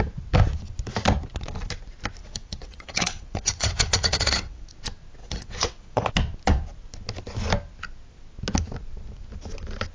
Sound effects > Objects / House appliances
Camera SD Card and Battery Inserting and Removing
The sounds of an SD Card and Battery being inserted to and removed from an EOS R10 camera. Recorded with a 1st Generation DJI Mic and Processed with ocenAudio
dslr, photography, mirrorless, video, sd, battery, canon, card, camera, photo, click